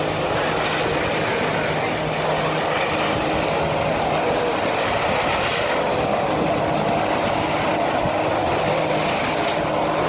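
Water-jet flyboard in use: a steady engine drone from the watercraft pumping water up the hose, mixed with the rushing spray of the jets under the rider's boots.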